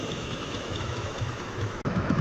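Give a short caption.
Ride-on live-steam miniature locomotive running with passengers aboard: a steady hiss of steam over the rumble of wheels on the track.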